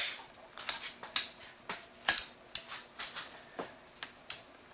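Torque wrench and socket on the cylinder head bolts during the 37 foot-pound tightening pass: a loud click right at the start, then about a dozen lighter, irregular clicks and taps as the wrench is worked and moved from bolt to bolt.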